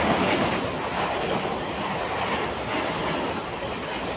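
Moving passenger train heard from inside a carriage at its open doorway: a steady rumble of steel wheels running on the rails, with clickety-clack over the rail joints.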